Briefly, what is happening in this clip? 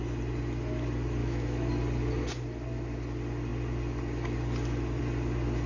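A steady low machine hum.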